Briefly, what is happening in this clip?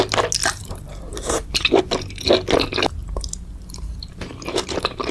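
Close-miked chewing of sauced seafood: wet, sticky mouth sounds packed with sharp crackling clicks. It goes in bursts, with a few short lulls between bites.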